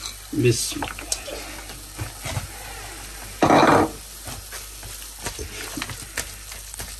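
Silicone spatula stirring thick apple halwa in a nonstick frying pan, with soft scrapes and taps against the pan. A short, louder rustling burst comes about three and a half seconds in.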